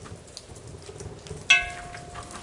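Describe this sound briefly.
Low crackling patter of liver and vegetables cooking in the pot.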